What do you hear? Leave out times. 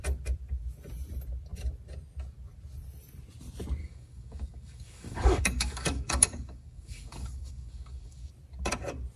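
Small metal clicks and scrapes of a steering wheel pivot pin puller being threaded in and turned with a wrench, drawing a pivot pin out of a GM tilt steering column.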